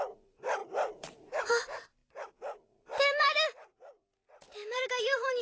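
High, wavering vocal sounds: a string of short breathy sounds, then a brief wavering call, then a longer one held for over a second near the end.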